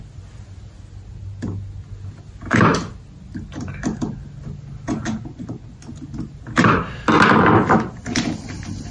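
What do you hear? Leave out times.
Small metal fuel-pump parts and screws of an outboard motor being handled and set down on a workbench: scattered clicks and knocks.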